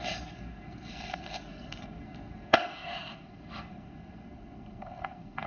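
Rustling of a plastic straw's wrapper, then one sharp pop as the straw is stabbed through the sealed film lid of a bubble tea cup, followed by soft sipping through the straw.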